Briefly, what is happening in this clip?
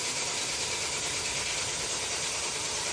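An engine idling steadily under a broad hiss of workshop noise.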